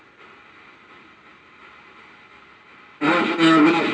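Spirit box sweeping radio frequencies: a faint steady hiss of static, then about three seconds in a sudden loud burst of a voice-like radio fragment.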